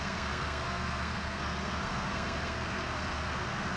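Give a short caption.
Apollo Fox ultralight aircraft in cruise flight: the steady drone of its engine and propeller, with airflow rushing over a camera mounted outside on the wing.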